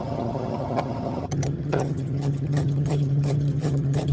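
Flathead screwdriver tightening worm-drive hose clamps on a rubber air intake tube: irregular light clicks, starting about a third of the way in, over a steady low hum.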